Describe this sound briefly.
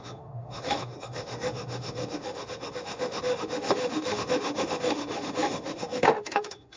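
Hacksaw cutting through a steel power steering line in quick back-and-forth strokes.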